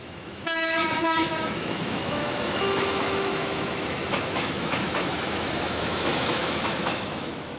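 A passing train sounds its horn in two blasts about half a second in, then its wheels clatter rhythmically over the rail joints as it rolls by, fading away near the end.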